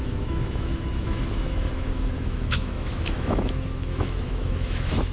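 Wind buffeting the camera microphone as a steady low rumble, with a few light clicks from the spinning reel being handled.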